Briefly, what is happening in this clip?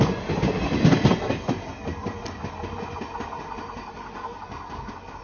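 Express train of ICF passenger coaches running past at close range, a dense clickety-clack of steel wheels over the rail joints.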